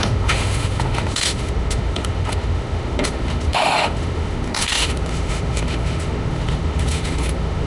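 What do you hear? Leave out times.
Hands handling a cord-bound junk journal.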